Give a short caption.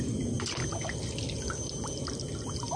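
Steady low wind rumble on the microphone.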